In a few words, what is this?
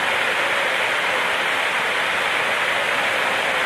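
rushing noise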